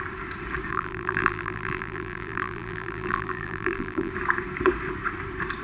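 A ladle stirring a pot of sayur asam, sloshing the broth around chunks of eggplant and chayote, with scattered light clicks and knocks of the ladle.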